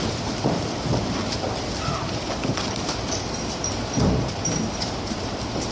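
Low room noise with a few scattered knocks and thumps, a sharp one about half a second in and the loudest about four seconds in.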